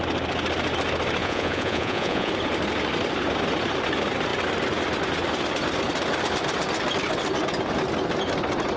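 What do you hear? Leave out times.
The Tiger II heavy tank's Maybach HL 230 V-12 petrol engine runs as the tank drives past.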